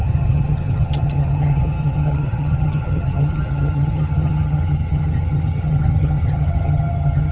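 Dubai Metro train running with a steady low rumble, heard from inside the lead carriage as it pulls into a station; faint whining tones slide slowly down in pitch, with a few light clicks.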